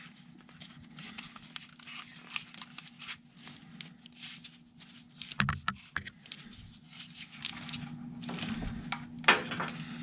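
Plastic split loom rustling and clicking as it is worked by hand onto short wire runs, with a few sharper ticks. A faint steady hum sits underneath.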